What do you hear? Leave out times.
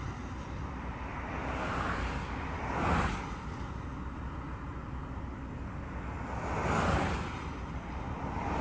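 Highway traffic passing close by: about seven vehicles go by one after another, each a swelling and fading whoosh of tyre and engine noise over a steady road rumble.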